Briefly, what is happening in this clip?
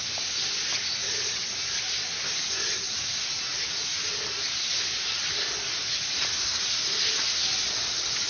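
A steady high hiss of insects in woodland.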